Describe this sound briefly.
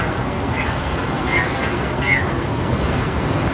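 Steady rushing of wind and water at a shoreline, with short high bird calls scattered through the first two-thirds.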